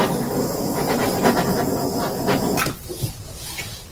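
Handheld butane torch flame hissing steadily as it is played over wet acrylic pour paint to bring up cells, shut off about three seconds in.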